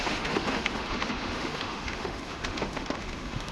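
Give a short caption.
Bicycle tyres rolling over a gravel road: a steady crunching noise with scattered ticks of small stones.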